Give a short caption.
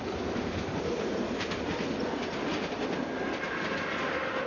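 Passenger train passing over a level crossing.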